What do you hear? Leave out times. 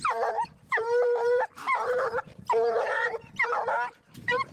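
Young Walker hound barking repeatedly at a caged raccoon.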